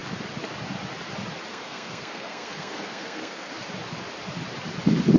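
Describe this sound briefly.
Outdoor ambience.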